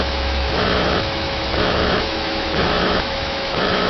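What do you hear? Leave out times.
Electric drive motors of an ER1 robot whining as it turns to track a face.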